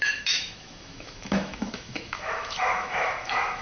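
A metal spoon clinks against a ceramic plate three times in the first two seconds. Through the second half, a dog barks in the background.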